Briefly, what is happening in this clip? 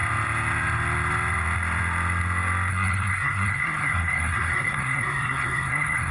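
Onboard sound of a motorcycle riding at road speed: steady engine running under a constant rush of wind and road noise.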